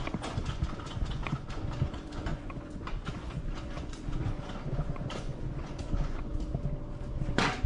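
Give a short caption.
Irregular clattering knocks and clicks over a faint steady hum.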